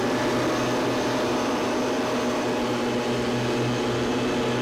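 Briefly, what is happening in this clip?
Stihl SR 200 backpack mist blower's two-stroke engine starting up and revving.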